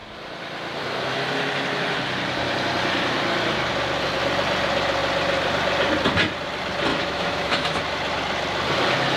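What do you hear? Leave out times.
Tractor engine running steadily, its pitch rising briefly a couple of times, with a few sharp knocks.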